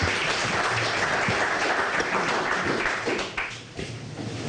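Audience applauding, thinning out about three and a half seconds in.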